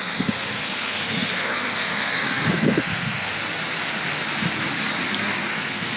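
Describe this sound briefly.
Steady hiss of police vehicles passing slowly in a procession, tyre and road noise, with a few short low bumps.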